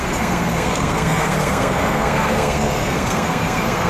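Road traffic close by: vehicle engines running with a steady low hum.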